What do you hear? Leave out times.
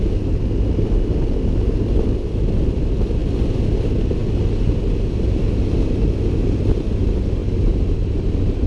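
Motorcycle engine running under a heavy rush of wind on the microphone while riding.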